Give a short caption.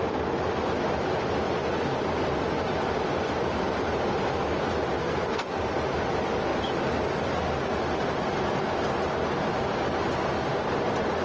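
Steady rushing noise on the flight deck of a Boeing 777-300ER in flight: airflow and engine noise heard from inside the cockpit.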